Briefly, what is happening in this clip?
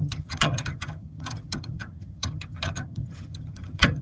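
Ratcheting wrench clicking as it turns a bolt on a snowblower auger.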